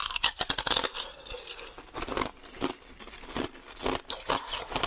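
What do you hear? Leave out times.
Small ice cubes bitten and chewed, a dense, unbroken run of sharp crunches and cracks.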